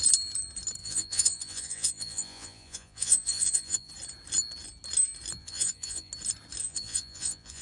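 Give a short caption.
Dense, irregular metallic clicking and clinking of a steel hex nut and washer being turned by hand on a threaded steel stud, with a thin steady high tone underneath.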